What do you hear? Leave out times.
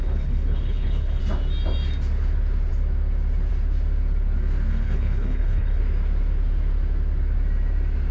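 Steady low rumble of engine and road noise inside a moving double-decker bus.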